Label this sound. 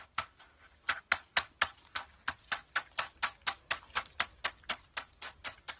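clicking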